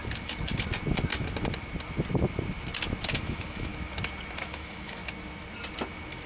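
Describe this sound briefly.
Thin sheet-metal shield of an all-in-one computer's internal frame clattering and clicking as it is laid onto the metal chassis and pressed into place.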